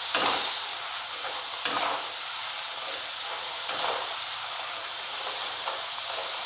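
Taro wedges deep-frying in a wok of hot oil: a steady sizzling hiss, with three short sharp pops about half a second, one and a half and three and a half seconds in. The wedges are still partway through frying, not yet fully cooked inside.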